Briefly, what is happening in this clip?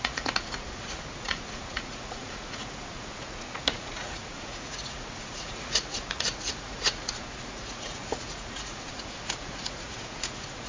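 Cotton swab scrubbing the inside of a Casio fx-7400G Plus's plastic case, scratchy rubbing strokes mixed with light clicks and taps of the hard plastic being handled.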